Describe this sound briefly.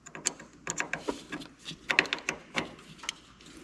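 Small hand wrench tightening a car battery terminal: a run of irregular metallic clicks and taps.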